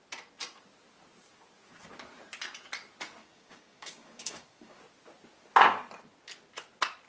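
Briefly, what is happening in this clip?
Socket tool working the nuts on the rocker assembly of a 156FMI (Honda CG125-copy) pushrod engine's cylinder head.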